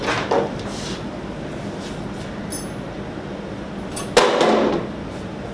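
An LCD separator machine slammed down onto a hard floor in a drop test of its sturdiness: one loud crash about four seconds in, with a short rattle after it. A few small handling clicks come before.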